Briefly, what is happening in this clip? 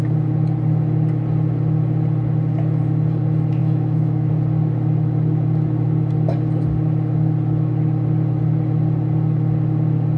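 Microwave oven running with a steady low hum while it heats ramen noodles in water.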